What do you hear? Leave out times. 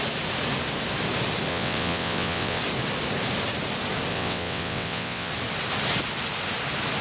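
River water pouring over a weir and rushing through rocky cascades.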